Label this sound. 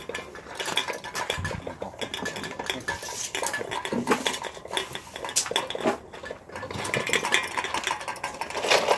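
metal clinking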